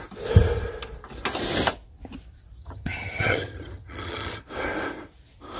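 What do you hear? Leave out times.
A man breathing with effort, over scattered clicks and knocks as battery cables are fitted to the terminals.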